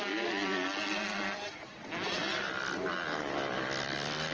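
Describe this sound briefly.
Several motocross bikes racing, their engines revving up and down through the gears with overlapping rising and falling pitches.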